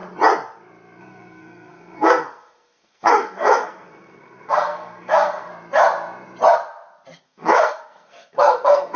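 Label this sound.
dog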